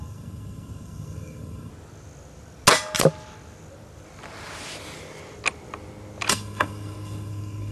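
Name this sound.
air rifle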